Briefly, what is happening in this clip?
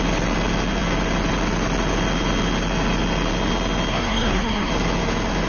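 Steady engine and airflow noise of an aircraft in flight, heard from inside the cabin, with a few constant whining tones over a loud, even rush.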